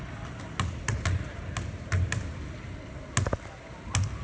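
Irregular sharp knocks, each with a dull thud, on a hard floor, about eight in all, echoing in a large hall.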